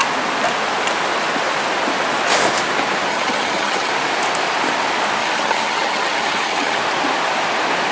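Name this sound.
river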